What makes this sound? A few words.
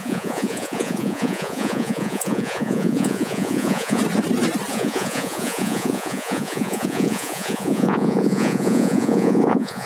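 motorboat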